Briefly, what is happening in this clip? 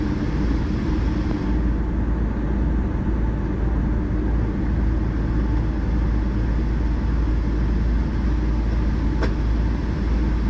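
Steady cabin noise of a Boeing 777-200ER taxiing, heard from inside the cabin: a low rumble from the Rolls-Royce Trent 892 engines at idle and the rolling aircraft, with a few faint clicks.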